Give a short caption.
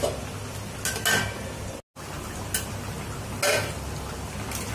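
Metal spatula scraping and knocking against a metal kadai as thick curry is stirred: irregular scrapes and clinks, with a few louder knocks, over a steady low hum.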